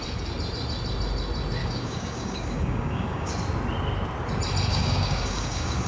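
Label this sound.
insects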